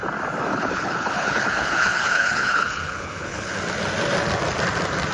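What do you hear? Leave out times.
Toy LEGO train running along plastic LEGO track close to the camera.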